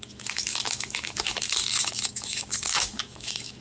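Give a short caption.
Foil Pokémon card booster pack crinkling and tearing as it is opened by hand, with cards rubbing against each other.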